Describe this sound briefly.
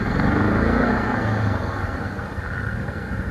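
ATV engine revving under load while the quad climbs through tall grass.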